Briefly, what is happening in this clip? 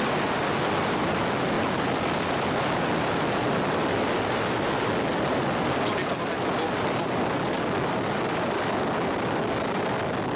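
Ariane 5 ECA rocket lifting off, its Vulcain 2 main engine and two solid rocket boosters burning.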